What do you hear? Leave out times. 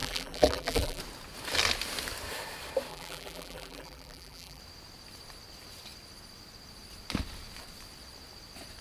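Night insects chirring outside a tent in one steady high-pitched band.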